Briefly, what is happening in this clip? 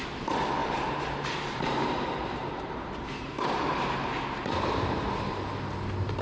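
A tennis rally on clay.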